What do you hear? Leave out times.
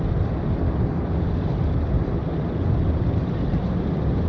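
Wind rumbling steadily on the microphone, with water washing against shoreline rocks, broken by a few sharp clicks.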